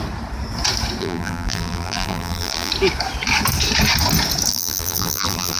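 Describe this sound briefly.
A dog's paws tapping and scraping on the slats of a wooden agility A-frame.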